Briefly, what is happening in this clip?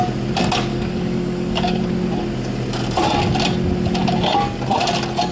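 Kubota mini excavator's small diesel engine running steadily while the bucket digs into rocky red dirt and gravel, with scraping and clinks and clanks of stone against steel.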